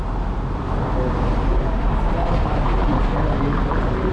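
City street ambience: a steady low rumble of passing traffic with faint, scattered voices of people nearby.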